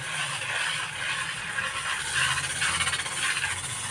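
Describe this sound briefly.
Electric drill spinning a zirconia flap disc pressed against a masonry wall, sanding off mould with a harsh, loud grinding.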